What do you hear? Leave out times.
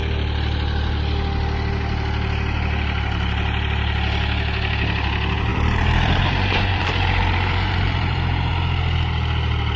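Tractor diesel engine running steadily.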